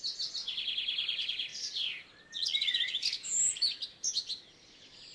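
Songbirds singing: a fast trill of repeated high notes, then several quick chirps and slurred whistles, dying away about four and a half seconds in.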